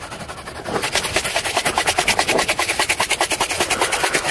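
Tannerite binary-target powder rattling as it is shaken hard in plastic jars, a rapid even rattle of about nine strokes a second that starts about a second in. The two components are being mixed before the target is shot.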